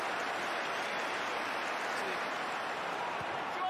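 Large football stadium crowd cheering and clapping to celebrate a goal: a steady, even wash of noise with no single voice standing out.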